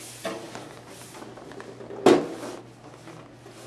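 Handling noise from a DVR recorder's metal case as it is moved and lowered, with a small knock about half a second in and one louder knock a little over two seconds in. A faint steady hum runs underneath.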